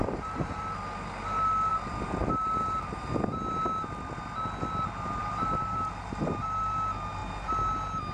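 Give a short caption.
1994 International 4900 truck with an International DT466 inline-six diesel running while its reversing alarm beeps steadily as it backs up, over scattered knocks.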